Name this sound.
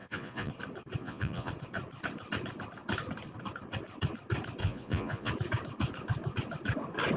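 keyboard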